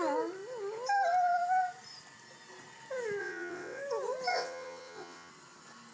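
Doberman puppy howling and whining in play: a wavering, sliding howl at the start that breaks and rises again, then a second falling howl about three seconds in.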